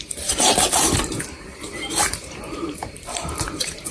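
Boning knife drawn along the bone of a raw chicken to free the breast, heard as a few faint, short scrapes with wet flesh sounds.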